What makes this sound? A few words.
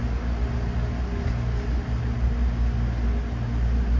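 machine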